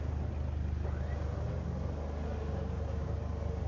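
Off-road 4x4 pickup engine running steadily at low speed while crawling up a rutted, muddy slope.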